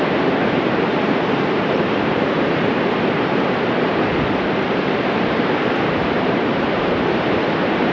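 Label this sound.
river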